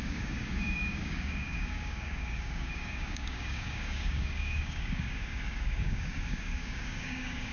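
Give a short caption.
Diesel buses running around a bus station, a steady low engine rumble as a single-decker bus pulls away and drives across the forecourt.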